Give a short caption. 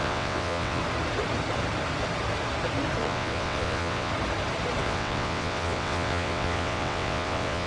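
Hot-spring water pouring steadily from a wooden spout into a soaking tub, an even, unbroken rush of splashing water.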